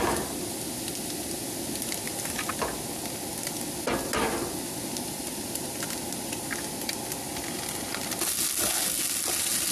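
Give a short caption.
Hash browns, sausage and vegetables frying in a pan on a propane camp stove, with a steady sizzle.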